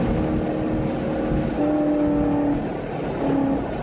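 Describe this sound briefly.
Chevrolet Corvette C5's 5.7-litre V8 heard from inside the cabin at track speed. Its pitch climbs under acceleration several times and falls away sharply in between.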